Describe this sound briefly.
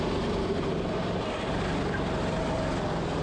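Go-kart engine heard onboard while racing, its pitch rising and falling as the driver accelerates and lifts through the corners.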